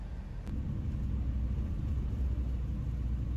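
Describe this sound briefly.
Bus engine and road noise.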